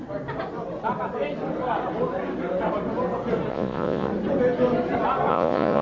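Crowd chatter: many people talking at once, overlapping, with no single voice standing out until a nearer voice comes up near the end.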